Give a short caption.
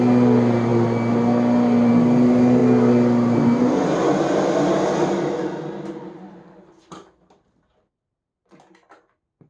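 Upright vacuum cleaner running while pushed back and forth over carpet.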